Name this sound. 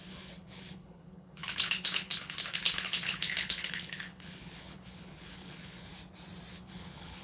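spray can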